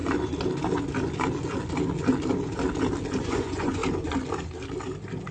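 Milk squirting from a cow's teats into a metal pail during hand milking: a quick, even rhythm of short squirts.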